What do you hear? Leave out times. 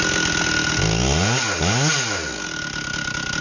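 A few faint clicks.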